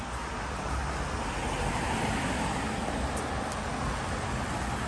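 Street traffic: a steady rumble of cars passing on a city street.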